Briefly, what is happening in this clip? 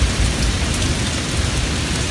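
Steady rain falling, with scattered sharp taps of single drops hitting close by.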